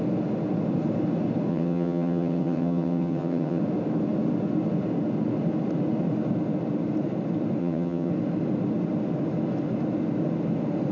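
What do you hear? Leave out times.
Steady cabin noise inside a Boeing 747 in flight: jet engine and airflow noise heard through the fuselage as an even, unchanging rush, strongest low down, with a few faint steady tones.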